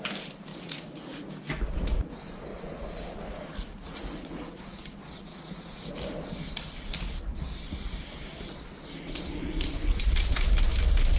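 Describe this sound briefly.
Aerosol spray paint can hissing as paint is sprayed onto a wall, in spurts of varying length with scattered small clicks in between.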